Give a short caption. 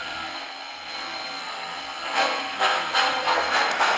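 MTH RailKing Blue Comet O-scale model steam train running on its track: a steady hiss.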